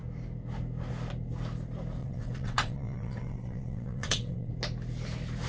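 Handling sounds as a PAPR battery pack's waist belt is put on and buckled at the front: light rustling of the belt webbing and a few sharp clicks from the buckle, the loudest about three seconds in.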